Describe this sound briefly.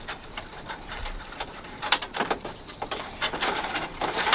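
Thin split-bamboo strips clicking, rattling and scraping against each other and the bamboo slat floor as they are woven by hand, in quick irregular clusters of light clicks.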